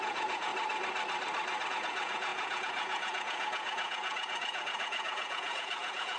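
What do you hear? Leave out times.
Milling machine with an indexable face mill taking a facing cut across a clamped metal plate.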